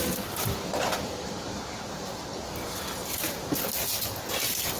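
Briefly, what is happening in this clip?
Light scrapes and taps of hand-painting: a paintbrush working paint onto a car's side skirt and knocking against the paint holder.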